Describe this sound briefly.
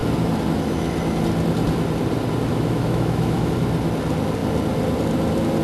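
Mercedes-Benz Intouro bus's diesel engine idling steadily while the bus stands still.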